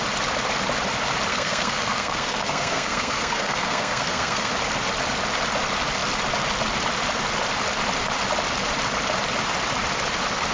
Merthyr Tydfil, UK - Cooling stream after a hot day of hiking
Recorded with LOM Mikro USI's and Sony PCM-A10.
Cymru / Wales, United Kingdom